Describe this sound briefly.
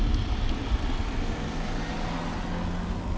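Wind buffeting the handlebar-mounted action camera's microphone and tyre rumble as a bicycle coasts downhill, easing off gradually as the bike slows under braking.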